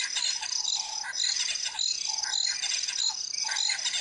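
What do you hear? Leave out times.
A chorus of insects and birds.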